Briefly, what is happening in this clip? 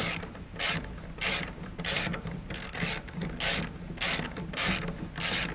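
Socket ratchet wrench on an extension clicking stroke after stroke as a nut is backed off.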